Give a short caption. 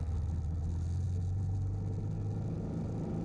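Suzuki DR650's single-cylinder four-stroke engine running under way on a gravel road, its pitch stepping up and down a few times as it is shifted and throttled, with wind rushing over the camera and the rattle of the bike over the rough surface.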